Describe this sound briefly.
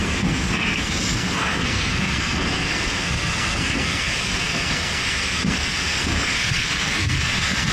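Steam-hauled passenger train, LNER B12 4-6-0 No. 8572, rolling slowly into a station, heard from a carriage window: a steady steam hiss over the low rumble of the wheels, with a few short knocks.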